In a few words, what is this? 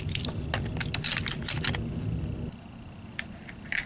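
toy car track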